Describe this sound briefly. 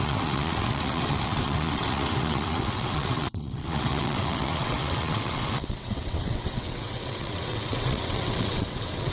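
1999 Ford Explorer 4.0L SOHC V6 idling steadily, with no rise in revs while starting fluid is sprayed around the intake: no vacuum leak shows at those spots, and the rough idle the owner is chasing remains unexplained.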